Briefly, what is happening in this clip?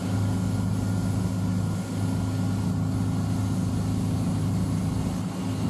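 A fishing boat's engine running at speed: a steady low drone over the rush of the churning wake and wind on the microphone.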